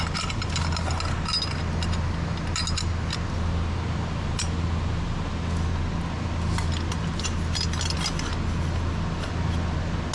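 Light metallic clinks and taps, irregular and in small clusters, as a motorcycle's Arrow exhaust header pipe, its gasket and mounting nuts are handled and fitted to the exhaust port, over a steady low hum.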